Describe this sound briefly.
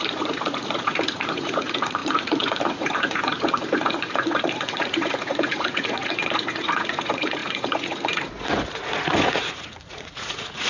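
Water running steadily from a Dometic Go battery-powered faucet on a hydration jug.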